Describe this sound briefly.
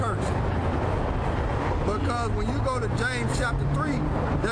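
Steady city street noise with passing traffic, and low, indistinct voices in the first part.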